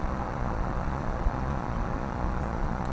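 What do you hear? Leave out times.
Steady low background rumble with a faint low hum, unchanging throughout, with no clear events.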